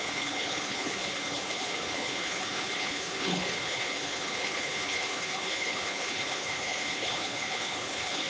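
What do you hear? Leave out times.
Commercial stainless dishwashing machine running.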